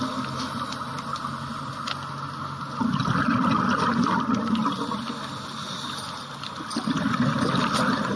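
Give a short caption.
Scuba regulator breathing heard underwater.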